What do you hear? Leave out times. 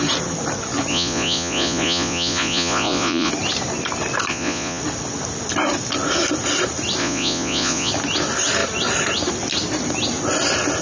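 Close eating sounds of chewing fish and rice, with scattered soft clicks and smacks. A bird chirps in the background, in quick runs of short chirps at two points.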